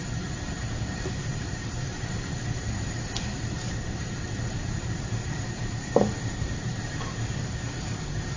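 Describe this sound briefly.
Steady low background hum.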